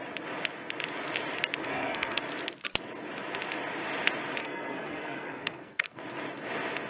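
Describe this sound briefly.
Charcoal fire in a small brick forge under the air blast of a fuigo box bellows: a steady rush of air and fire with sharp crackling of sparks.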